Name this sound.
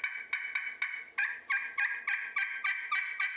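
turkey call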